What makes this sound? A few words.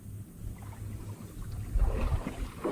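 water splashing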